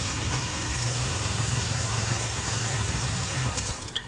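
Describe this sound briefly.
A car engine idling steadily under a hiss.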